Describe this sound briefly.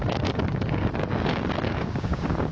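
Wind buffeting the microphone of a camera moving along at cycling pace: a loud, steady rumble with many small crackles.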